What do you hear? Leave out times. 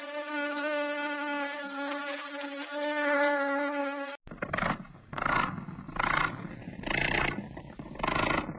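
A mosquito's whine: a steady buzz with a slightly wavering pitch that holds for most of the clip.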